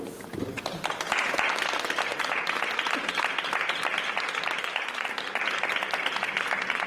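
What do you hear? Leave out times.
Audience applauding.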